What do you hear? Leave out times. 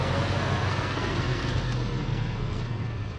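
Toyota FJ Cruiser's V6 engine running as the truck crawls over sandstone, its pitch rising and falling with the throttle, under wind noise on the microphone.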